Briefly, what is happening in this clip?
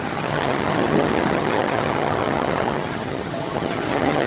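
Ocean surf.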